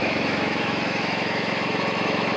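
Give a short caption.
Mountfield 1530H ride-on lawnmower engine running steadily, with an even, unchanging note.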